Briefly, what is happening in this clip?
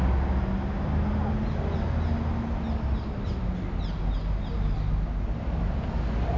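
City street traffic with a vehicle engine running close by, giving a steady low hum over the traffic rumble.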